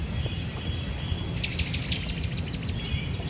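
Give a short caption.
Songbirds singing and calling: chirps and fast trills, over a steady low rumble.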